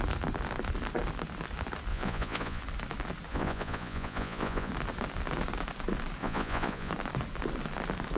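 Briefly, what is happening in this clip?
Steady rain falling, a dense patter of individual drops over an even hiss of rainfall.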